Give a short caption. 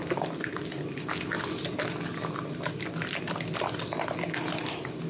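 Hands squeezing and rubbing a wet bar of Sehat red soap in thick lather over a basin of sudsy water. The lather squelches and crackles in quick, irregular wet clicks.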